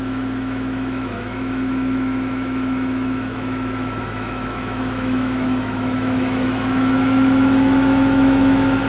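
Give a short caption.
Diesel engines of rail maintenance machines running with a steady hum.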